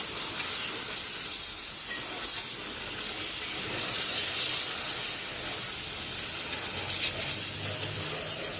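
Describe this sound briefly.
High-pressure water blaster spraying a motorcycle chassis to strip it before powder coating: a steady, unbroken hiss of the jet.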